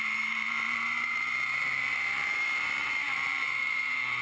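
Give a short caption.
Kawasaki Z750 inline-four engine at track speed, heard close to the engine cases: the revs rise and fall through the corners.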